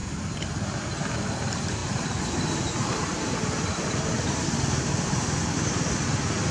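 Steady outdoor background noise, a low rumble with an even hiss, with one sharp click just after the start.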